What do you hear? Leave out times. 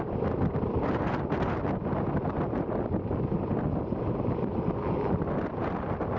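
Heavy wind rushing across the microphone, mixed with the running noise of an MH-139A Grey Wolf helicopter.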